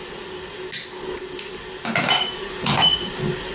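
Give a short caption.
Xiangqi pieces clacking down onto the board as moves are played: about a dozen sharp clicks at uneven intervals, several with a brief high ring, over a faint steady hum.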